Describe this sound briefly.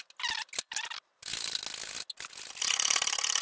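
Red hydraulic bottle jack of a bench press being pumped by its handle, making mechanical working noise as it builds pressure on the urethane over the pattern plate. The noise comes in several stretches broken by abrupt cuts to silence.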